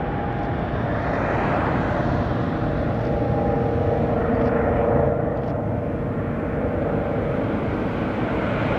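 Boeing 777-300ER's twin GE90 turbofan engines running as the airliner lands: a steady jet rumble with a held whine. It is loudest around touchdown about five and a half seconds in and swells again near the end during the rollout.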